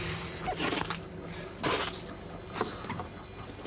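Freshly landed Humboldt squid on a wet boat deck: a few sudden wet slaps and splatters about a second apart, over a steady low hum.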